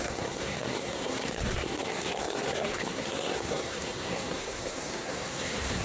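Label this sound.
rain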